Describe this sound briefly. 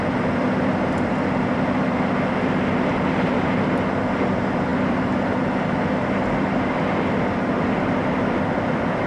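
Car engine and tyre noise heard from inside the cabin while driving.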